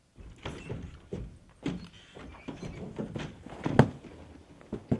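A series of thuds and knocks as a man tumbles on the ground, with a loud, sharp knock about four seconds in.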